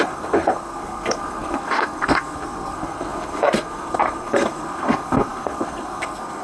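Irregular metallic clicks and knocks of socket-wrench extensions being handled and fitted onto a bicycle crank bolt, about a dozen in all, the sharpest near the middle and near the end.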